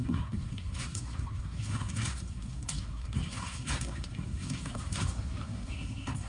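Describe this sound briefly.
Water splashing and dripping as hands squeeze wet king oyster mushroom pieces and drop them into a metal bowl in a stainless steel sink, in irregular short splashes.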